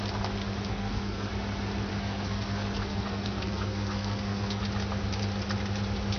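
White pet mouse nibbling and chewing wet rice, a patter of faint quick irregular clicks from its teeth over a steady low hum.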